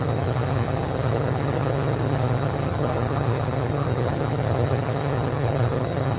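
A steady low machine hum with a faint high whine above it, unchanging throughout.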